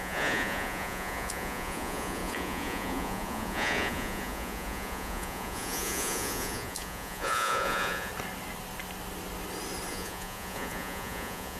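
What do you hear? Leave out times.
A person breathing hard with exertion while holding a plank.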